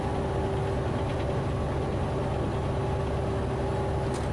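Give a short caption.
Inside a semi-truck cab at road speed: the diesel engine's steady drone and road noise, with a constant hum over it. A few faint single ticks are heard now and then.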